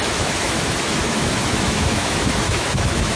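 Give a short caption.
Heavy rain pouring onto pavement in a steady, loud hiss.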